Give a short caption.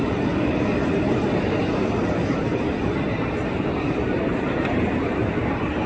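Steady background hubbub of a busy exhibition hall: many indistinct voices and general room noise.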